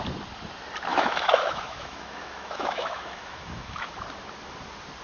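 Hooked bowfin splashing at the surface of shallow water in a few short bursts, the loudest about a second in.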